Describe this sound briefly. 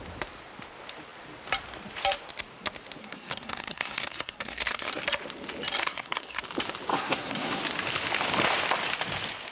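A tree cut through at its base cracks and splits as a lumberjack pries it over with a felling lever.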